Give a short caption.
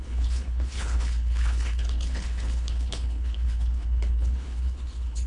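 Purple gym chalk slab crumbled and squeezed by hand: dense, irregular soft crunching and crackling as chunks break apart and powder is pressed between the fingers.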